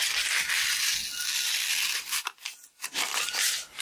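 Masking paper and masking tape being peeled and torn off a car's window frame after painting, with faint crinkling of the paper that stops briefly a little before three seconds in.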